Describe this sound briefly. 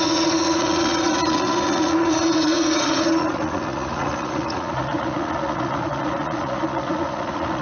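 Dick SM-111 knife-sharpening machine running, its motor humming steadily while work held against the spinning grinding wheel gives a scraping, hissing grind.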